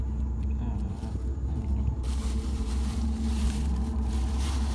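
A thin plastic bag crinkling as it is handled, starting about two seconds in, over a steady low hum. A sharp click comes right at the start.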